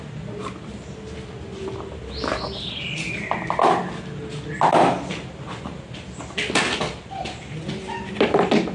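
Packaging being handled while unpacking: white foam packing and plastic lids rustling and knocking, with sharp knocks about three and a half and four and a half seconds in and a run of them near the end. About two and a half seconds in, a single high cry falls steadily in pitch for about a second.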